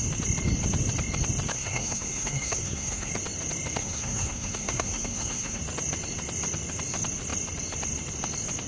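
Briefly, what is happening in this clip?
Crickets chirping: a steady high trill with a regular pulse.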